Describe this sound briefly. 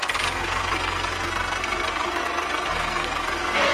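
Tractor engine sound running with a low, fast chugging.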